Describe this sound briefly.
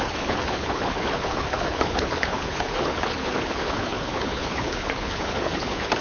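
Steady rain: an even hiss with scattered drop ticks.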